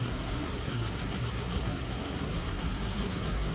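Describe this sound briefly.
A steady low hum, the background noise of the room, with no other event standing out.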